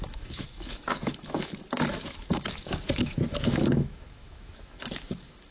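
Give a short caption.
Small piraputanga flapping on a plastic kayak deck while it is unhooked with pliers.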